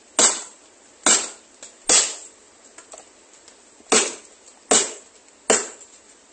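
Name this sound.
wood chopping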